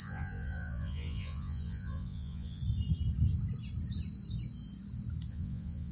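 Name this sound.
insects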